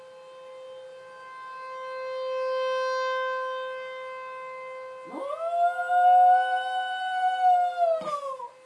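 Tornado warning siren holding one steady tone that swells and fades. About five seconds in, a small curly-haired dog joins with one long howl that rises, holds for about three seconds and falls away.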